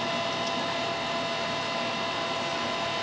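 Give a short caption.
A passenger ship's engine running with a steady drone and hiss, unchanging throughout.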